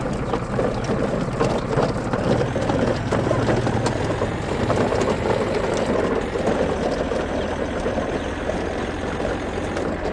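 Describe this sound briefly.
Steady engine-like rumble and rattle.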